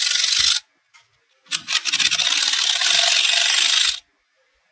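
A tool scraping steadily against a metal gearbox part: a short spell, a pause, then a longer spell that stops abruptly.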